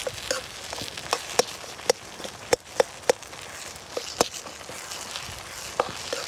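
Outdoor wood cooking fire crackling, with about a dozen sharp, irregular pops and knocks over a steady crackling hiss.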